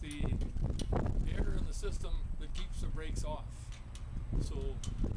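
A man's voice talking in broken phrases over a heavy, uneven low rumble of wind buffeting the microphone.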